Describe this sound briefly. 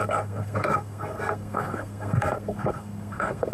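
Narrowboat engine running with a steady low hum.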